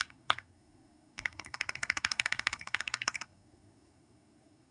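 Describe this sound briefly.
Typing sound test on a Zoo65 aluminium mechanical keyboard with lubed and filmed KTT Halu Halo linear switches, an FR4 plate, lubed Wuque stabilizers, PBT Notion keycaps and case, PCB and PE foam all installed.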